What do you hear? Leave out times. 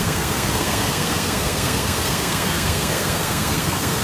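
Waterfall pouring over a ledge and plunging onto rocks into white water: a steady, even rush of falling water.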